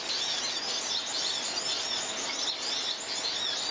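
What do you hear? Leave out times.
Many small birds chirping densely and continuously over a steady forest hiss.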